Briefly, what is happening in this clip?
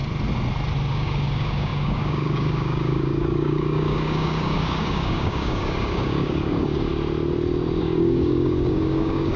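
Honda TMX 155's single-cylinder four-stroke engine running through a Takasago muffler while riding.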